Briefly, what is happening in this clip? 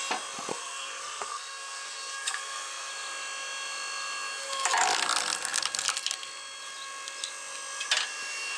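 Hydraulic log splitter running with a steady hum while its ram forces wet stumps apart.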